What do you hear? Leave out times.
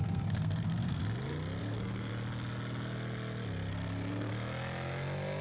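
A drag-racing car's engine running at a loud idle.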